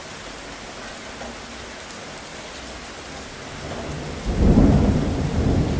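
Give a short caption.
Steady rain throughout.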